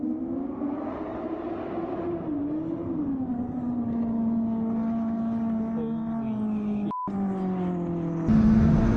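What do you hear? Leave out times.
Turbocharged, methanol-fuelled four-cylinder jet ski engine running on the water, its pitch rising and falling as the throttle is worked.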